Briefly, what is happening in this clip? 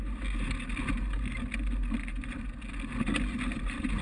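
Polaris RZR XP 1000 side-by-side's parallel-twin engine running under varying throttle, its drone swelling and easing.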